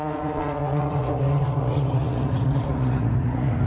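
Aerobatic stunt plane's engine running loud and steady, its note falling in pitch in the first second and then holding level as the plane pulls out of a spiral dive into a low pass.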